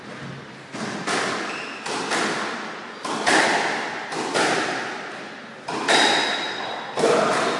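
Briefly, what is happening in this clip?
Squash rally.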